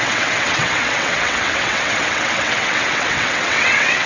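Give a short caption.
Heavy rain falling steadily on the ground and the roof edge, with water running off the eaves.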